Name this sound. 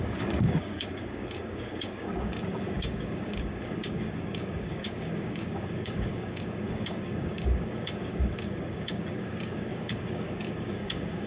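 wooden clock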